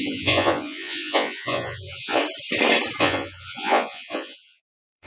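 A metal spatula scrapes and clinks against a stainless steel pot in repeated strokes while shallots and spices fry in oil, with a sizzle underneath. The sound drops out for a moment near the end.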